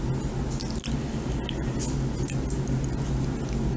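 A few faint, scattered computer mouse clicks, the sharpest about a second in, over a low steady hum.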